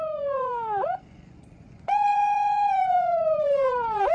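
Warning siren sounding a flood alert to clear people from the riverbank. It gives a loud held tone that slides down in pitch and snaps back up, twice, with a break of about a second after the first slide.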